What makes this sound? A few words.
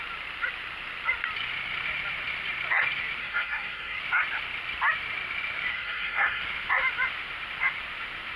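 animal calls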